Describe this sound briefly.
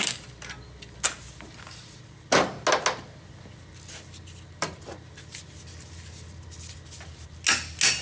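Hammer striking a three-jaw gear puller clamped on a CVT pulley, sharp metallic blows with a short ring after some of them.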